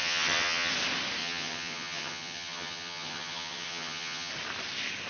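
A loud hiss that swells to a peak about half a second in and fades away over the next two seconds, with a second, fainter hiss about four and a half seconds in.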